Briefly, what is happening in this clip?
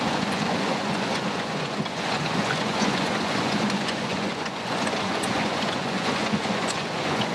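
Hail shower pelting down: a steady loud hiss of falling hail, peppered with many small sharp ticks of hailstones striking.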